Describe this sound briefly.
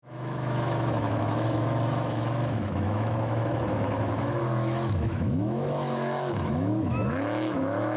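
A mud-bogging mega truck's engine running at high revs.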